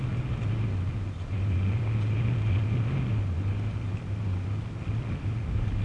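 Motorboat engine running at idle: a steady low hum whose pitch wavers slightly, with a faint steady high whine alongside.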